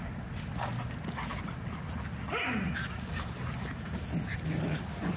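Puppies at rough play: one gives a short, high cry that falls in pitch about two seconds in, followed by a few softer whimpers near the end.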